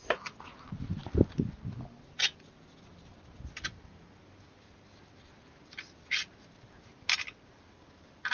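Brush strokes against the metal trailer frame: short, scratchy brushing sounds a second or two apart, with a quick cluster of them near the end.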